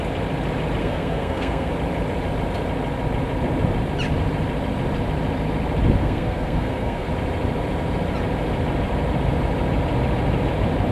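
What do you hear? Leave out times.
Diesel-hydraulic engine of a DB V90 shunting locomotive running, with a steady hum that grows louder as the locomotive draws closer.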